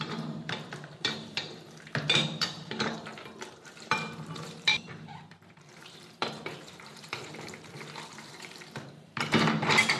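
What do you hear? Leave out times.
Rusty metal blower housing parts and fan clattering against one another in a plastic basin of liquid as they are moved by hand, with sloshing and splashing.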